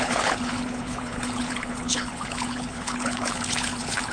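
Splashing and sloshing of shallow muddy water as fish thrash and hands grope through it, in many short irregular splashes. A steady low hum runs underneath.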